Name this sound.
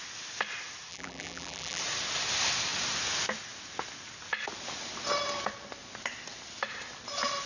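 knocking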